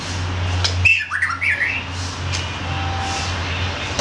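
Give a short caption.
A white-rumped shama (murai batu) calling.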